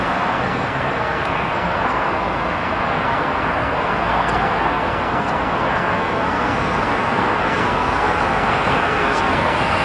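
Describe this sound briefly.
Distant jet engines of an Airbus A319 (CFM56 turbofans) during its landing rollout and taxi. They make a steady, even noise with no distinct tones.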